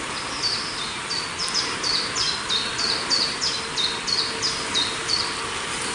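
A small bird singing: a quick series of over a dozen high, down-slurred notes, about three a second, over steady outdoor background noise.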